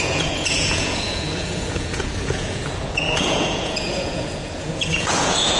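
Badminton rally on an indoor court in a large hall: a sharp crack of a racket striking the shuttlecock right at the start, then scattered lighter clicks and short, high squeaks of court shoes on the mat.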